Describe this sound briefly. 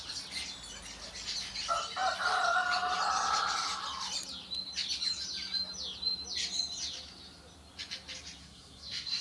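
Small birds chirping over and over.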